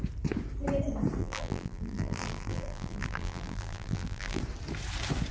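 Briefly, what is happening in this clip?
Irregular footsteps on grass and a paved path, with rustling of leaves and branches as a dug-up shrub with its soil root ball is carried.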